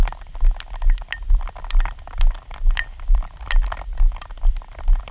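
Bicycle ride in the rain heard from a helmet-mounted GoPro: a steady low thudding about twice a second, in step with the pedalling, under scattered sharp ticks of raindrops hitting the camera and the rider's plastic trash-bag rain cape.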